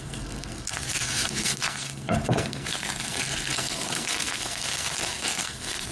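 Thin clear plastic packaging bag crinkling as it is handled and worked open by hand: irregular crackling with a few louder sharp snaps, the loudest about two seconds in.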